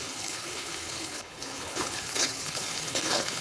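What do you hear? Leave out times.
Chopped onions sizzling in hot oil in a metal kadhai, frying toward light golden brown, while a steel ladle scrapes and knocks against the pan as they are stirred.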